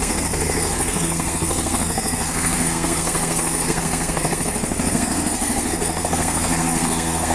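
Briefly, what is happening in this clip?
Bell 505 helicopter's single turboshaft engine and main rotor running, a steady high turbine whine over the rotor noise.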